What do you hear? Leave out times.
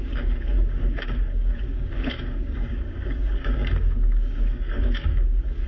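A small boat moving through choppy water, with water rushing and slapping irregularly against the hull over a steady low rumble and wind buffeting the microphone.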